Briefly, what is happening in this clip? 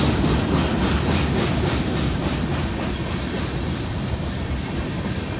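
Freight train's covered hoppers and tank cars rolling past at speed.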